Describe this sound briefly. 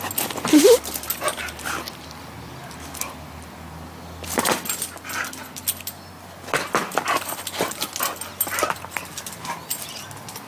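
Excited American Staffordshire terrier scuffling around.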